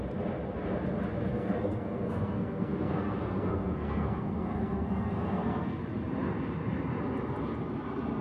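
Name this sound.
engine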